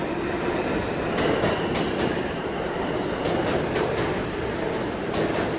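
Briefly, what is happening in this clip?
NYC Subway R160 train on the F line pulling out of the station and passing close by, its wheels clicking over rail joints.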